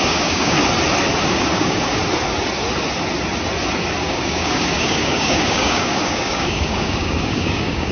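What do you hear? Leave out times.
Sea surf.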